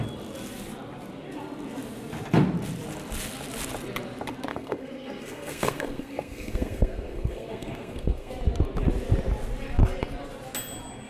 Calle Marx, Madrid, España - School cafeteria
It was recorded in the school cafeteria located between the Philosophy Faculty and the Education Faculty. It is a single room with a high celling located in the basement, so every sound rumbles with echo. We can hear groups of people talking, people putting their food in the microwaves, the actual microwaves working and their ringing when the countdown set is over.
Recorded with a Zoom H4n.